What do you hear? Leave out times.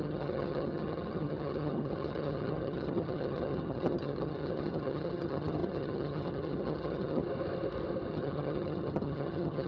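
Steady wind noise buffeting the microphone of a bike-mounted camera on a road bicycle riding at racing speed, with road noise underneath.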